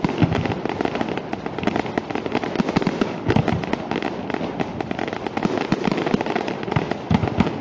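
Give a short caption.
Fireworks display.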